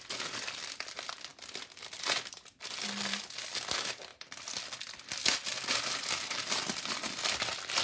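Clear plastic packaging full of small bags of diamond-painting drills being handled and crinkled: a continuous irregular crackle of plastic, busier and louder in the second half.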